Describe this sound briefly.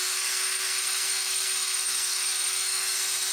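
Electric drill spinning the crankshaft of a small wooden model V8 engine, which turns its wooden pulleys through a rubber inner-tube belt.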